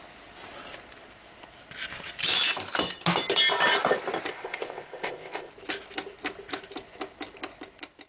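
White porcelain jug falling and smashing on a table top about two seconds in: a loud crash, then shards clinking, followed by a run of clinks that come quicker and fainter as a piece settles.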